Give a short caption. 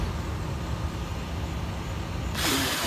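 Heavy truck's diesel engine running steadily.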